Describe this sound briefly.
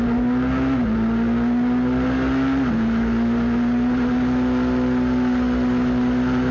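Peugeot 207 S2000 rally car's naturally aspirated two-litre four-cylinder engine driven hard.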